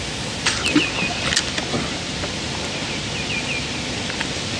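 A few sharp clicks from handling the ledger rod and reel, the loudest about one and a half seconds in, over steady outdoor background noise. A small bird gives short high chirps twice, three quick notes each time.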